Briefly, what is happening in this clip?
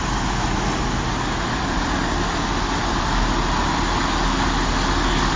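Heavy-haul truck's diesel engine and the tyres of its multi-axle trailer running steadily as the rig passes slowly.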